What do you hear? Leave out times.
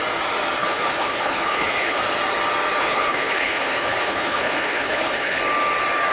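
Hand-held hair dryer with a diffuser attachment running steadily, a steady high whine over the rush of air.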